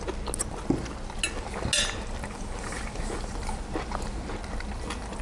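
Cutlery clicking on plates and quiet chewing while eating, a few scattered small clicks with one sharp clink about one and a half seconds in.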